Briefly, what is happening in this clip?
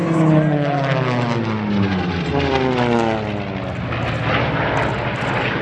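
Propeller-driven racing airplanes passing low and fast one after another. Each pass is a loud engine drone whose pitch falls as the plane goes by, and this repeats several times.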